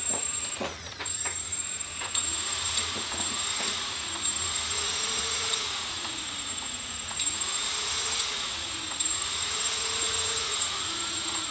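Small brushless quadcopter motors with no propellers fitted, armed on the bench and spinning, their whine rising and falling in pitch as the throttle is moved. The whine begins about two and a half seconds in, after a few light clicks.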